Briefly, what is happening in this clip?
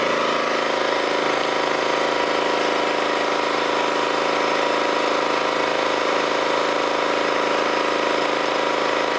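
Engine of a truck-mounted well rig running steadily at a constant speed, a continuous hum with no change in pace.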